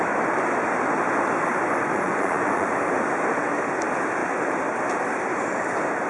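Steady rushing background noise of a large airport terminal hall, with a couple of faint ticks about three and a half and four and a half seconds in.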